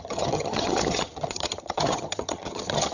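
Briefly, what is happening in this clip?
Crinkling and rustling of a cardboard toy box with a clear plastic window as it is handled and its taped top is pulled open, with many small clicks and crackles.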